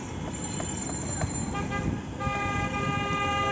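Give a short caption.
Motor vehicle horn sounding in street traffic.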